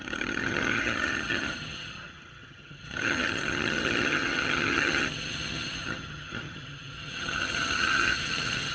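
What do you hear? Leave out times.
Motocross dirt bike engine, heard from on board, ridden hard round a track.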